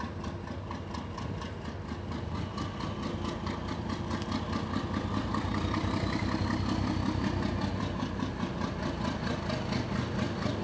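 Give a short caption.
English Electric Class 37 diesel-electric locomotive's V12 diesel engine working hard as the train pulls away past the platform.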